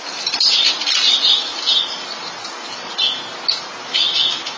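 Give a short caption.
Small birds chirping: short, high calls in irregular bursts.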